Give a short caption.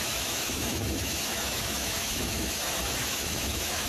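Carpet extraction wand working a carpet.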